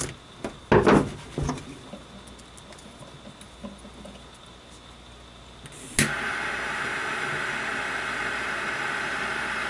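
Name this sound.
torch lighter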